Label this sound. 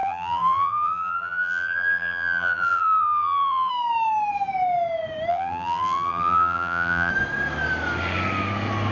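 fire truck siren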